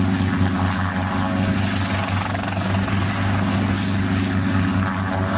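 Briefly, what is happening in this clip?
Hughes 300 light helicopter hovering low and manoeuvring.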